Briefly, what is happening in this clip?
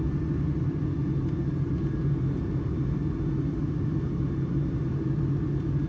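Boeing 757-200 jet airliner heard from inside the passenger cabin: a steady, even rumble of engine and airflow noise, with a faint steady whine above it.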